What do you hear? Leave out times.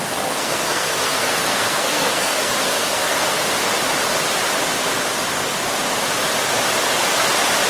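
Water rushing over rock from small waterfalls and cascades, a steady dense rush of noise.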